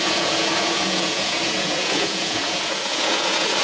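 Marron (freshwater crayfish) basted in garlic butter sizzling face down on the hot grill plate of a gas barbecue, a steady hiss that swells briefly about three seconds in.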